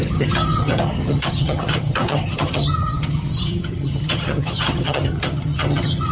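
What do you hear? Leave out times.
Domestic pigeons cooing in a loft, a low steady sound under scattered sharp clicks and taps.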